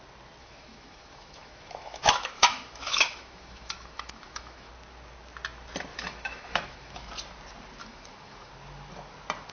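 Small hinged metal tin being handled and opened: a few sharp metallic clicks and clanks, the loudest three in quick succession about two seconds in, then lighter taps and ticks.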